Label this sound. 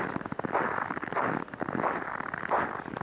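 footsteps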